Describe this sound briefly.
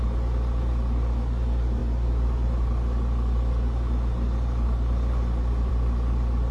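Steady low machine hum that holds unchanged, with no knocks or other events.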